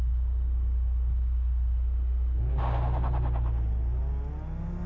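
A supercharged FA20 flat-four idles with a steady low rumble close under the microphone. About three seconds in, another car's engine briefly accelerates away, and near the end a rising engine note comes in.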